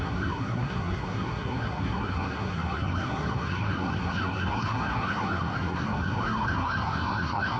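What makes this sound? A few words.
siren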